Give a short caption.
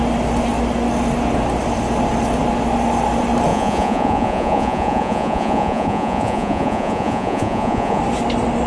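Tokaido Shinkansen bullet train running at speed, heard inside the passenger cabin: a steady, unchanging rumble with two constant hums through it.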